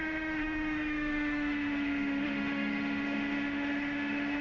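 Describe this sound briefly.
Suzuki GSR600's inline-four engine running under way at steady revs.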